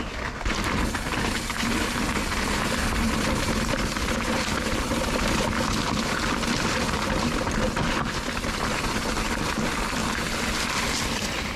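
Mountain bike rolling fast down a wet dirt singletrack: steady tyre and wind rush with many small knocks and rattles from the bike over rough ground. About eleven and a half seconds in there is a short rising squeal, and the noise dips briefly before picking up again.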